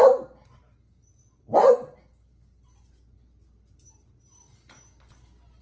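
A beagle barking twice, two short sharp barks about a second and a half apart.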